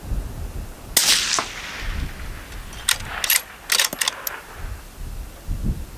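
A single rifle shot from a Ruger American Gen II bolt-action rifle in .223 Rem about a second in, echoing briefly. It is followed, about two seconds later, by a quick run of sharp metallic clicks as the bolt is worked to chamber the next round.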